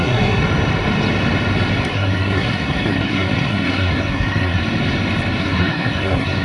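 Railway locomotive running steadily, a constant machine drone with many even steady tones over a low rumble.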